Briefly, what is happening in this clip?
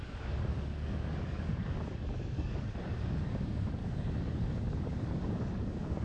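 Wind buffeting the bare microphone of a helmet-mounted GoPro on a moving Honda Click 150i scooter: a steady low rumble, with the scooter's running mixed into it.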